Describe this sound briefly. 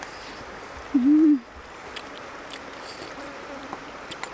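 Steady rush of running stream water, with scattered sharp clicks and a few short, low calls.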